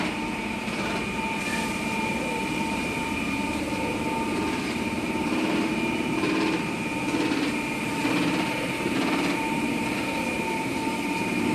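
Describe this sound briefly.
Fiber cement board processing machine running: its electric motors and rollers give a steady mechanical hum with a constant high whine, with occasional light knocks.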